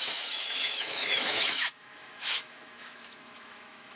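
Cordless drill boring through the metal rear door bracket. It runs at full speed, its whine falls in pitch, and it stops abruptly about two seconds in. A brief burst of noise follows about half a second later.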